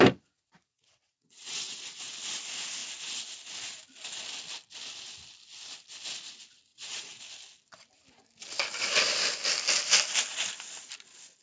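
A thin plastic bag being rustled and crumpled by hand in crackly spells, after a single sharp knock just under half a second in.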